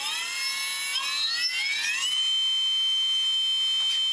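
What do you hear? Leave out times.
MAC 2000W lawnmower electric motor spinning up with no load on a 15S battery (about 57 V).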